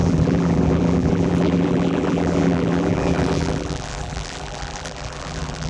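Wind buffeting the microphone: a loud, low rush that eases for a second or so about four seconds in, then picks up again.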